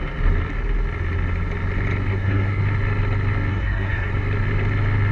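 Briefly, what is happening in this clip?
ATV engine running steadily under throttle on a rough dirt trail, its note dipping briefly a couple of times as the throttle eases.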